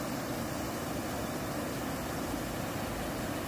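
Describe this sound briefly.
River water pouring over a low weir, a steady rush of whitewater.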